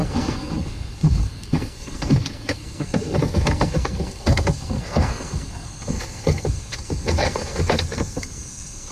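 Irregular knocks, thumps and rattles against an aluminium-or-plastic canoe hull and fishing gear as a just-caught small Australian bass is handled for unhooking, with a dozen or so sharp knocks scattered through the stretch.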